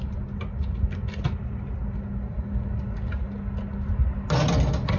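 A basketball shot landing: about four and a half seconds in, the ball hits the hoop and backboard with a loud, rattling clang lasting about half a second, then bounces once on the asphalt. Under it runs a steady low hum, with faint light taps before the shot.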